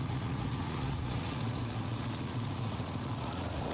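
BMW S50 straight-six engine idling steadily and smoothly, with no rod knock after new rod bearings. Near the end the steady idle note breaks up and changes.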